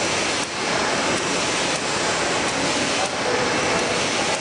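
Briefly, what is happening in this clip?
Tymi Octans-126T automatic thermal laminator running in production, a steady dense mechanical clatter and hiss from its sheet feeder and rollers as printed sheets pass through.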